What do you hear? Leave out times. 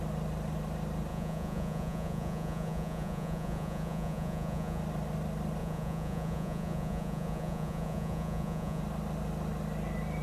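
A road vehicle's engine idling, a steady low hum, with a few faint bird chirps now and then.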